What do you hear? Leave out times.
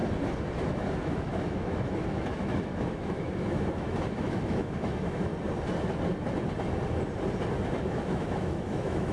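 Freight train of hopper wagons rolling past steadily, its wheels running on the rails without a break.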